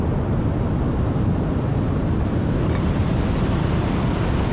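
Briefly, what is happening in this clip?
Steady loud rush of a nearby river flowing over rocks.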